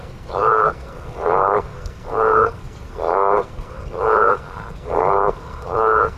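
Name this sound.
frog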